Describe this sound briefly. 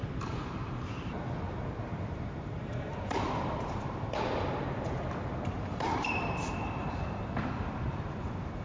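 Tennis ball struck by rackets and bouncing on an indoor hard court, the sharp pops echoing in a large hall, in two short rallies.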